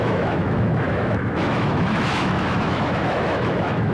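Loud, continuous rumble of explosions, with fresh surges about one and two seconds in.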